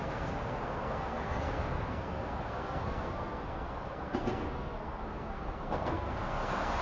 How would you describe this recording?
swooshes and rumble of cars, truck and trains passing on a flyover. recorded under the structure. seems like it's fast forward.